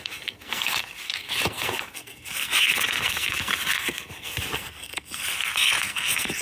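Pages of a paperback book being flipped and riffled by hand: paper rustling and flicking, with two longer runs of rapid page flicks about two and a half and five and a half seconds in.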